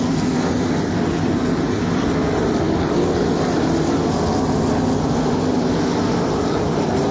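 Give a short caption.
A pack of 305 winged sprint cars racing on a dirt oval, their small-block V8 engines running together in a loud, steady, unbroken sound.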